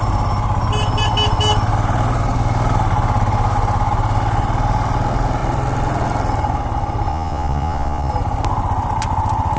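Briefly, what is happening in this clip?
Motorcycle engine running steadily while riding, a constant low rumble with a steady mid-pitched drone.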